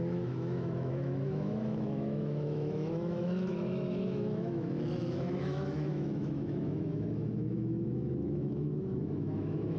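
A pack of winged oval-racing stock cars powering through a bend. Their engines overlap in a dense, loud mix that revs up and down as the cars pass, with a brief rush of hiss about halfway through.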